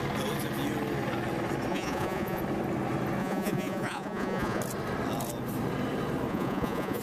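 A man speaking into microphones over a steady low engine drone.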